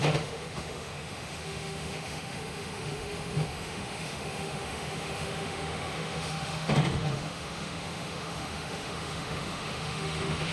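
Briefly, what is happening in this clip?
Komatsu PC56-7 mini excavator's diesel engine running steadily while its hydraulic boom and arm are worked.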